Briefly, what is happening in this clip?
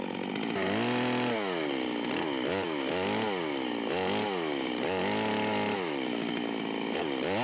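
Two-stroke chainsaw cutting through tulip poplar logs.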